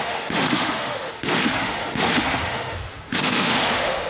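Rifle shots: single shots a second or so apart, then a quick group of three, each crack followed by a long rolling echo that dies away.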